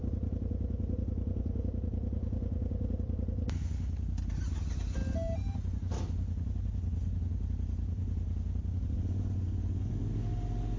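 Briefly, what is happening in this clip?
Polaris RZR side-by-side engine running at a low, steady speed as the machine crawls along a trail, heard from the cab.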